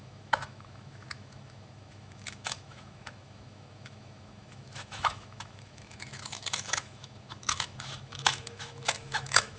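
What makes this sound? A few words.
scissors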